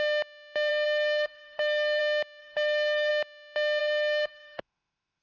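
Countdown-leader beeps: five identical tones, each about two-thirds of a second long, one a second, at a mid pitch with a buzzy edge. A short click follows the last one.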